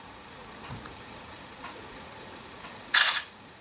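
The Samsung Galaxy Chat B5330's camera shutter sound, played once through the phone's speaker as a photo is taken: a short, bright click about three seconds in, over low room noise.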